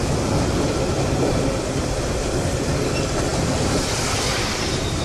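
A diesel-electric multiple unit (DEMU) train passing at close range, with a steady loud running noise of its wheels on the rails and its underfloor machinery.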